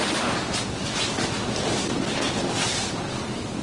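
Rustling of clothing and bodies shifting on a padded floor mat as a leg is moved and pressed, in soft irregular swishes with one sharp tap about one and a half seconds in.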